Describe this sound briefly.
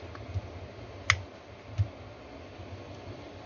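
White plastic housing of a Hikvision dome camera being twisted open by hand.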